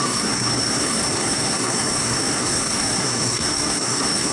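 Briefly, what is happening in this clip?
Solder fume extractor's suction fan running steadily: a constant airy hiss with a faint high whine, and a few faint ticks.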